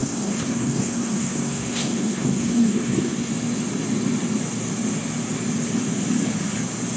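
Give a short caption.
Lawn sprinkler head spraying with a steady hiss, the water splashing against a pug's face as it pushes its head into the jet. A few faint ticks.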